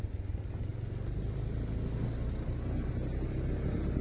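Motorcycle engine running steadily while riding, a low, even engine sound.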